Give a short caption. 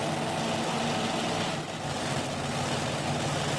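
A multi-engine modified pulling tractor running after its pull, its engines idling and blipped up now and then.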